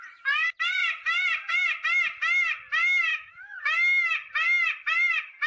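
Indian peafowl calling: a rapid series of short, loud calls, about two a second, each rising then falling in pitch, with a short pause about halfway through.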